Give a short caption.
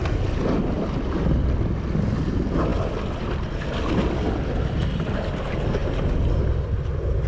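Wind buffeting the microphone over the wash of open-sea water against a boat's hull, a steady rough rumble.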